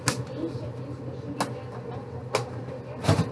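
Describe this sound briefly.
Kitchen handling noise: irregular sharp clicks and light taps, as of a plastic tub and utensils being handled and set down, over a low steady hum.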